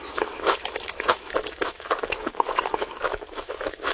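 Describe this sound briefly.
Close-miked chewing of crispy fried chicken wing coated in melted cheese: a dense, irregular run of crunches and mouth clicks.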